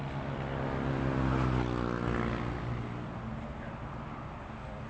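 A motor vehicle passing close by on the road, its engine note swelling to a peak about one and a half seconds in and falling in pitch as it goes past, over steady traffic noise.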